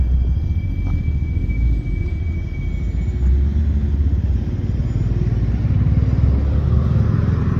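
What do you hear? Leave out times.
Street ambience of passing motor vehicles.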